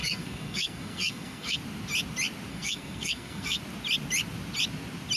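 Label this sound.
bird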